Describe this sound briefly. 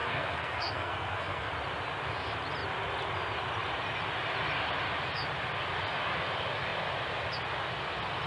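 Airbus A320-214 jet engines (CFM56-5B turbofans) as the airliner comes in to land.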